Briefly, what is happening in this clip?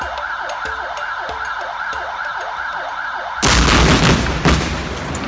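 A warning siren wails with a fast repeating rise and fall, signalling an imminent blast.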